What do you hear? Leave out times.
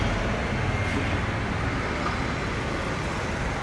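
Steady street traffic noise.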